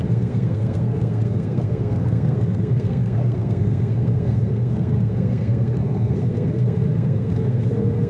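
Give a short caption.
Airliner cabin noise on descent: a steady, deep rumble of the jet engines and rushing air heard from a window seat.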